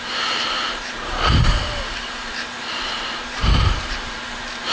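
Breathing close to the microphone, in soft hissy breaths, with two short low thumps, one about one and a half seconds in and another near four seconds.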